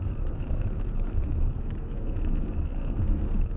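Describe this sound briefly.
Steady road and engine noise heard from inside a car driving at highway speed, tyres hissing on wet pavement, with light rain spattering on the windshield.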